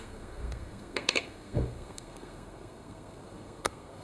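A few small, sharp clicks and soft knocks, spaced apart: a piece of chocolate being picked up off a small plate and bitten into.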